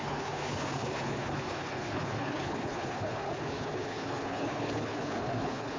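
Race car engines running loud and steady at racing speed, several engine tones sounding together with small shifts in pitch.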